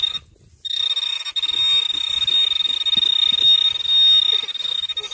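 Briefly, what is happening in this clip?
Garrett Pro Pointer pinpointer sounding its alert.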